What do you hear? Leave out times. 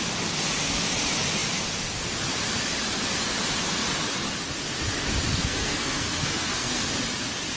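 Waterfall rushing: a steady, even roar of falling water.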